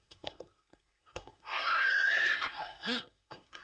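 A small child crying: a few faint clicks, then one long high-pitched wail with a sliding pitch starting about one and a half seconds in, followed by a shorter cry.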